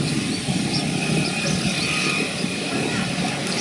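Steady outdoor background noise of distant traffic, with no distinct events.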